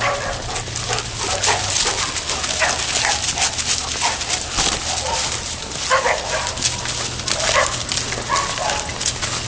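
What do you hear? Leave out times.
German Shepherds and the person filming moving through dry leaves and pine straw, with steady crunching and crackling underfoot.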